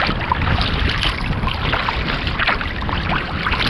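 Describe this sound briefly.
Choppy lake waves slapping and splashing against a kayak's bow, with many short splashes, over a steady rumble of wind on the microphone.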